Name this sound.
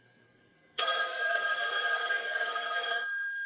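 telephone bell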